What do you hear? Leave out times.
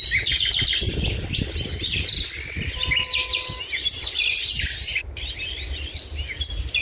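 Songbirds chirping and singing in a dense, overlapping chorus of short high calls and trills.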